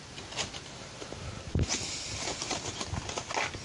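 Hands handling a battery charger and its packaging: a dull thump just under two seconds in, scattered light clicks, and two short sharp crinkles of plastic and cardboard near the end.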